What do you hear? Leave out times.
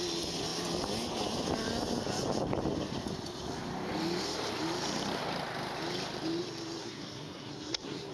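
Yamaha Banshee's 350 cc twin-cylinder two-stroke engine, breathing through FMF Fatty expansion chambers and PowerCore 2 silencers, revving up and down over and over as the quad is ridden, its pitch rising and falling with each throttle blip.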